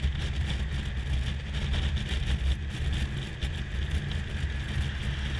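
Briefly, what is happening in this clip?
Steady running noise of a vehicle cruising at road speed: a low engine drone with road and wind noise, unchanging throughout.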